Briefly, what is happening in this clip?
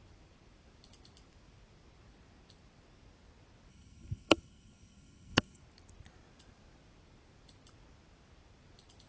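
Computer mouse clicking while files and folders are browsed. Faint clicks come scattered and in small quick clusters over a low hiss.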